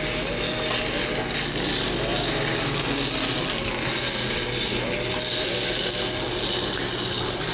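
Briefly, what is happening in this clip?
Raw green coffee beans rattling and sliding as the motor-driven stirring arm of an electric pan coffee roaster sweeps them around the hot pan, over the roaster's steady motor hum.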